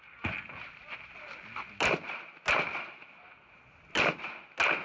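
Glock 17 9mm pistol fired in two quick pairs, four loud shots in all, each pair about two-thirds of a second apart, with a quieter crack about half a second in.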